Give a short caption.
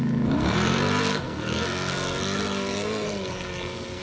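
Off-road race vehicle's engine revving hard as it launches.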